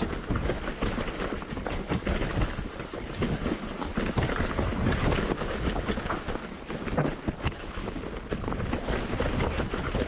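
Mountain bike riding down a dirt trail: a steady rumble of tyres and a rattling bike, with sharp knocks over bumps, two of the loudest about seven seconds in.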